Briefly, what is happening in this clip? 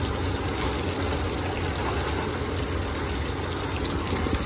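Heavy diesel machinery running steadily, with two short sharp knocks.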